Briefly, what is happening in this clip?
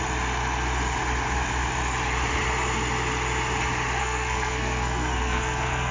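Diesel engines of two farm tractors, one a Swaraj, running steadily under heavy load as they pull against each other in a tug-of-war.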